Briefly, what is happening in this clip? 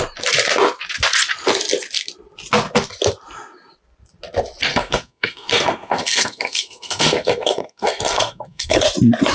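Cardboard motherboard box being opened and a metallic anti-static bag handled: irregular crinkling and rustling with small cardboard knocks, in stops and starts.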